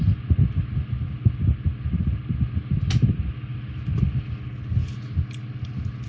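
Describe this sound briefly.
Steady low hum.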